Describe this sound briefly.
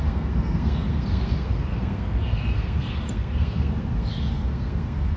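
Songbirds chirping over and over above a steady low outdoor rumble.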